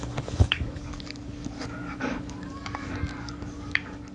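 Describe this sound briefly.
A dog resting close by making small mouth sounds: scattered short smacks and clicks, about ten in all, over a steady low hum.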